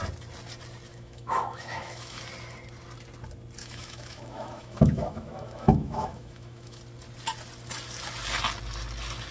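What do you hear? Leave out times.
Scattered sharp clicks and knocks from a caulking gun and tools handled while seam sealer is laid on the underside of a car's floor pans.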